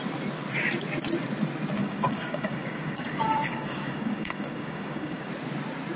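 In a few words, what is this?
computer keyboard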